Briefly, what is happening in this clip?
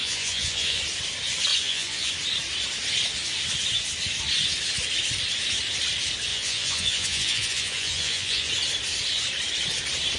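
A large flock of budgerigars chattering continuously, with wings flapping as birds flutter on and off the feeding trays.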